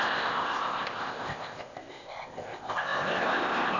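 Sitcom studio audience laughing: a big wave of laughter that fades, then swells again about three seconds in.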